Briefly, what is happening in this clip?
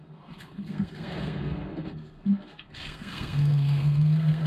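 Peel ply being pried up and torn off a freshly cured epoxy repair on a fibreglass hull: irregular scraping and tearing noises with sharp snaps.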